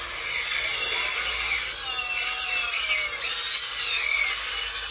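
Hydraulic-converted Huina 1592 RC excavator's small electric pump and motors whining high and steady, with whines that rise and fall in pitch as the boom and bucket dig.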